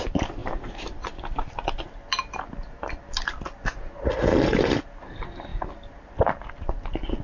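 Close-miked chewing with wet mouth clicks and smacks. About halfway through comes a slurp of broth drunk straight from the bowl.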